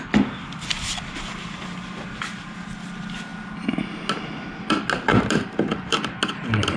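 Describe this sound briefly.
Cordless drill driving self-tapping screws into a fiberglass side skirt.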